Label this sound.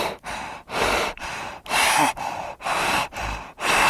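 hyena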